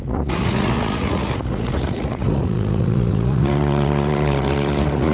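Dune buggy engines running, the pitch shifting in steps a few times as they rev up and settle.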